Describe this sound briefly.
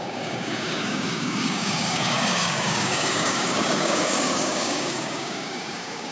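Jet engines of a twin-engined Ryanair Boeing 737 airliner on final approach with gear down, passing low overhead.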